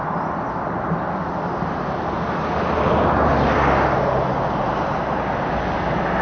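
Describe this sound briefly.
Passing road traffic on a dual carriageway.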